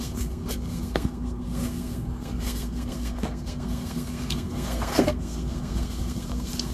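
Handling of a cardboard watch box and leather watch pouch: soft rubbing and scraping, with a few light taps, the clearest about four and a half seconds in, over a steady low hum.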